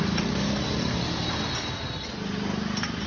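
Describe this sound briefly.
Low engine rumble of street traffic that swells and fades, with a few light clinks of glass bottles set down in a metal tray.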